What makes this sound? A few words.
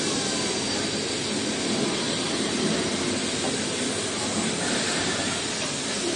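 train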